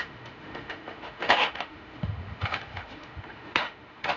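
Clear plastic packaging crackling and clicking as it is pried and torn open by hand, in irregular snaps with the loudest about one and a half seconds in.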